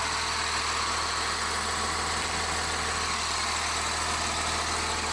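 Cummins 8.3-litre diesel of a 1999 Blue Bird TC2000 rear-engine school bus idling steadily, heard close to the tailpipe.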